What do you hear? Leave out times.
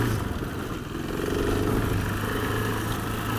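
KTM 690 Enduro's single-cylinder engine running at riding speed on a dirt road, heard under a steady rush of wind and road noise.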